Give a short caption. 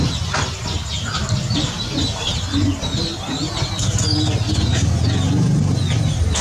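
Many birds chirping continuously in short high calls, over low rustling and a few sharp clicks.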